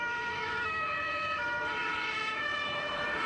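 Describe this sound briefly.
Two-tone sirens (Martinshorn) of German fire brigade vehicles, each switching back and forth between a high and a low note, with two horns sounding together out of step.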